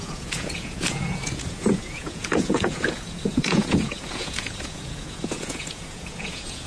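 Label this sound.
handling noise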